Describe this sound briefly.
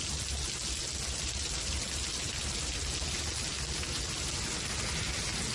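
Steady rain falling, a dense, even hiss of countless small drop impacts, with a low rumble underneath.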